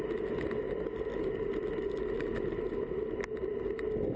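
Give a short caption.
Steady wind rush on an action camera's microphone during a bicycle descent at about 38 km/h.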